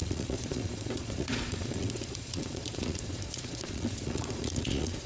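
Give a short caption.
Crackling fire: a steady low rush with sharp, irregular pops and snaps scattered throughout.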